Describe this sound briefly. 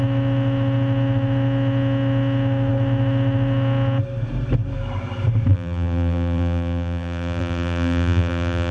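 Heavy diesel engine and hydraulics of a 400-plus-horsepower tracked stump destroyer running hard and droning steadily while its rotating cutter head grinds Sitka spruce stumps into chips.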